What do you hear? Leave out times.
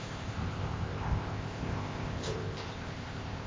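Inside the cabin of a 2006 New Flyer electric trolleybus in service: steady road and rolling noise, with faint motor whine that rises and falls in pitch.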